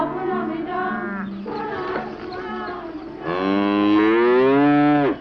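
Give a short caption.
Cattle mooing.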